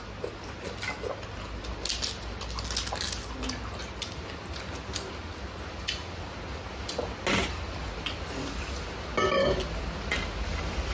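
Close-miked eating sounds: fingers working rice and food on steel plates, small clicks and crackles, and swallows of water from a steel bottle. A short vocal sound stands out about nine and a half seconds in.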